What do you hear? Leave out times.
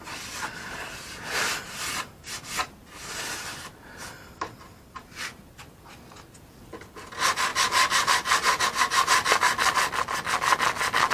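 Hand sanding a hardened filler wing fillet on a balsa model airplane with sandpaper.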